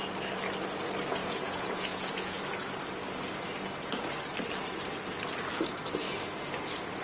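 Thick, creamy chicken curry simmering and spluttering in a wok-style pan: a steady bubbling hiss, with a few light clicks as a spoon stirs through it.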